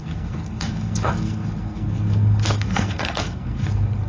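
Tarot cards being handled and laid down, giving a handful of sharp, separate snaps and taps, several in quick succession near the end, over a steady low hum.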